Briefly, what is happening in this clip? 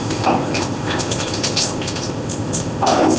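Wooden spatula knocking and scraping in a non-stick kadai as whole spices fry in hot mustard oil, with a faint sizzle and scattered clinks and knocks of kitchen utensils.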